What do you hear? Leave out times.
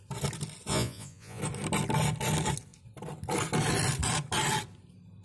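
Thick freezer frost being scraped and dug out with a hand tool.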